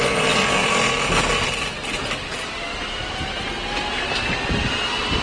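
Small electric car driving over city streets: a continuous rattle of the body and wheels, with a thin motor whine that rises slowly in pitch from about two seconds in.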